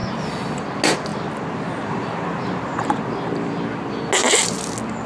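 Three short, forceful puffs of breath from a boy's mouth: a sharp one about a second in, a longer one about four seconds in, and a brief one just after. He is blowing out the dry cinnamon powder he has been made to eat.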